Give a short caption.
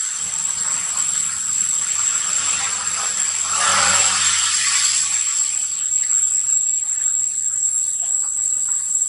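Steady, high-pitched drone of insects, unbroken throughout.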